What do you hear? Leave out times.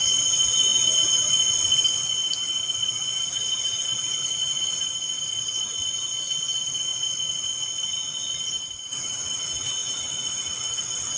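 Night insects chirring steadily at several high pitches.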